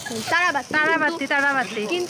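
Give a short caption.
People talking and calling out, several high-pitched voices overlapping.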